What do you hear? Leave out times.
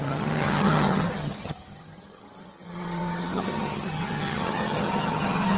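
Supercharged lifted Toyota Tacoma pickup's engine revving hard as its tires spin in mud.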